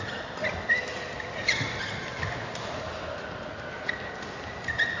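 Badminton rackets striking shuttlecocks in a fast net drill: a string of sharp, irregularly spaced hits, with court shoes squeaking on the floor between them.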